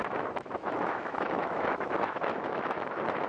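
Fast river water rushing and breaking over rocks in a steady loud roar, mixed with wind buffeting the microphone.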